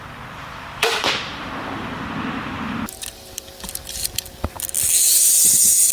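Ravin R26 crossbow fired: a sharp, loud snap of the string release about half a second in, and a second crack a quarter-second later as the bolt strikes the target. Then clicks as the cocking crank handle is fitted into the stock, and a steady whirring for about a second and a half as the crank winds the string back, stopping suddenly.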